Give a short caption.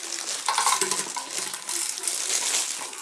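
Empty plastic bottle crinkling and clattering on a tiled floor as a German Shepherd puppy noses and pushes it about.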